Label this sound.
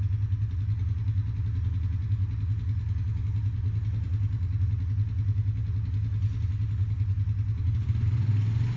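ATV engine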